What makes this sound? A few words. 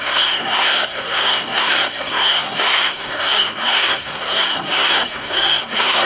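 crosscut saw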